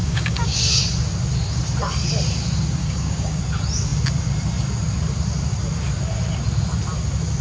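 Outdoor ambience: steady high-pitched insect drone over a low rumble, with a few short clicks and a brief rising chirp about four seconds in.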